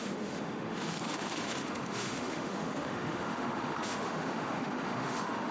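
Plastic garbage bags rustling and crinkling as hands dig through the trash inside them.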